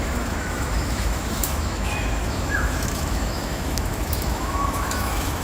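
Forest ambience: scattered short, faint bird chirps over a low rumble, with a thin steady high tone and a few light clicks.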